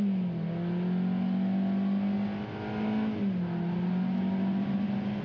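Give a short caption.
2021 Hyundai Venue's 1.6-litre four-cylinder engine heard from inside the cabin under hard acceleration.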